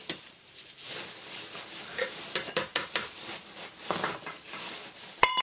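Metal sieve and metal tray knocking and clinking as flour is sifted and handled, over a soft rustle. One loud ringing metal clink comes about five seconds in.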